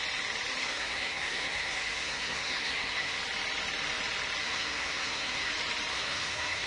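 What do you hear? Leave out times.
Band sawmill running with a steady high whine over a mechanical hum.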